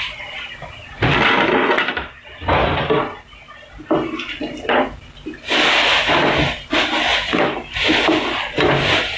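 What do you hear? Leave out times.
Spatula scraping and stirring sliced hotdogs in evaporated milk in a non-stick frying pan.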